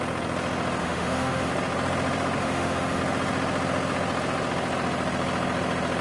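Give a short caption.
Mahindra 265 DI XP Plus tractor's three-cylinder diesel engine running steadily at about 1700 RPM, pulling a nine-tine cultivator in fourth low gear.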